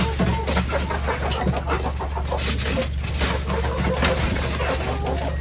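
Chickens clucking intermittently over a steady low hum, with scattered small clicks and rustles.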